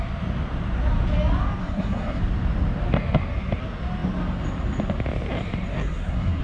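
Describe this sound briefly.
Escalator ride: a steady low rumble with scattered clicks and knocks.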